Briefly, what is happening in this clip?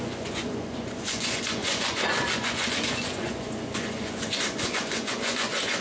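Fresh leafy greens rustling and crackling as they are handled, torn apart and dropped into a glass bowl, in irregular bursts with short pauses between them.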